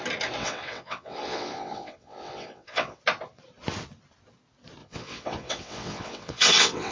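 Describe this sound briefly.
Metal clicks, knocks and rattles of drill bits being changed and fitted in the lathe's tailstock drill chuck, in irregular bursts with short pauses. Late on, a faint steady high whine comes in and a quick run of ticks follows as the lathe is run up for drilling.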